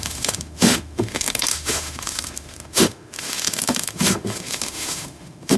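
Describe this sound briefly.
White slime being kneaded by hand with purple clay worked into it.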